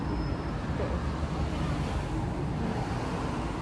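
Steady road traffic noise from a busy multi-lane road below: cars and buses running past in a continuous rumble.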